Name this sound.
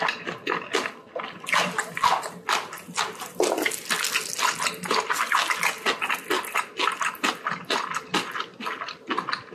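chewing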